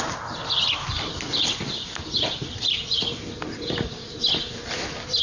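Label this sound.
bird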